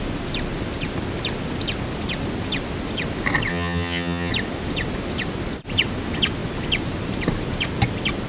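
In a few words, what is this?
bird chick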